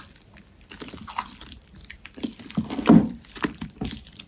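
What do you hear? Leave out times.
Hands kneading and squeezing a slime smoothie (several slimes mixed together): irregular wet squelches, pops and crackles, a few of them louder.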